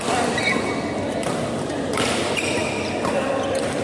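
Badminton rally in a large, echoing hall: rackets striking the shuttlecock with several sharp smacks about a second apart, among short squeaks of shoes on the court mat.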